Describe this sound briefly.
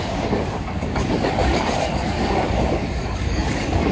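Diesel-electric locomotive hauling a passenger train past at about 80 km/h.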